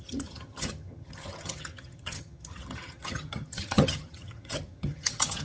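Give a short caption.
Slime being squeezed, stretched and pressed by hand, making irregular sticky clicks, crackles and small air-bubble pops.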